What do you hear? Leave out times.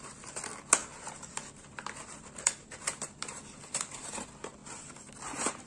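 A sheet of paper being folded and tucked by hand: irregular crinkling and rustling with scattered sharp crackles as the flaps are creased and pressed flat.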